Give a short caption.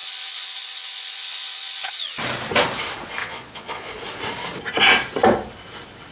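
Workshop power tools.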